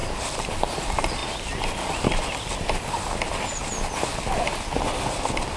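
Footsteps of a person walking on a paved lane, faint sharp steps roughly every half second, over a low steady rumble.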